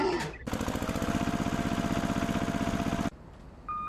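Engine sound of a small tractor: a fast, even chugging with a steady hum, starting about a second in and cutting off abruptly after a little over two seconds. A short voice-like sound comes before it, and an intermittent high beeping begins near the end.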